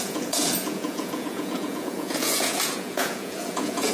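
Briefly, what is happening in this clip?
A spoon scraping and knocking against a metal kadhai in a string of separate strokes.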